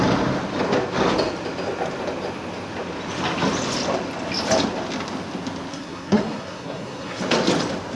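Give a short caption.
Caterpillar 336E excavator working on railway track demolition: a steady machine background under irregular bursts of metal scraping and clanking.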